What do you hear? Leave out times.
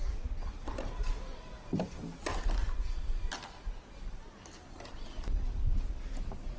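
Tennis ball struck by rackets during a rally on a clay court.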